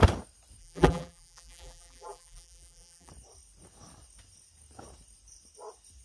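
Two loud thumps about a second apart, then a steady high drone of night insects with short faint chirps every second or so.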